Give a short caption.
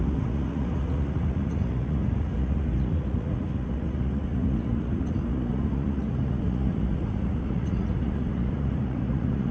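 Diesel engine of a Caterpillar 320 hydraulic excavator running steadily, heard from inside the cab. The low engine note shifts a little in level and pitch as the joystick controls are worked.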